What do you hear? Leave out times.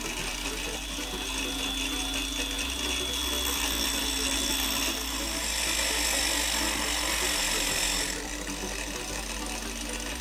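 Stand-mounted angle grinder running with a steady motor whine while a flat steel bar is ground against its abrasive wheel.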